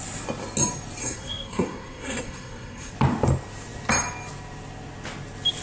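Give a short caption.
A wire whisk and a stainless steel mixing bowl clinking and knocking as they are handled and set down: scattered knocks, some with a short metallic ring.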